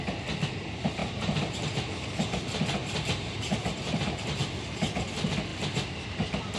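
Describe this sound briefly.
Sotetsu 12000 series electric train passing close by: a low rumble with a quick, uneven run of wheel clacks over the rail joints.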